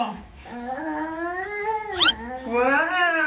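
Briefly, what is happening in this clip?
Wordless singing: long sliding "uuuh" vocal notes that rise and fall.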